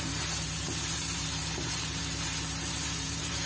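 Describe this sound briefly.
Okra and onion-tomato masala sizzling steadily in hot oil in a nonstick wok while a spatula stirs them together.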